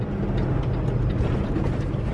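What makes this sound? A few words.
truck engine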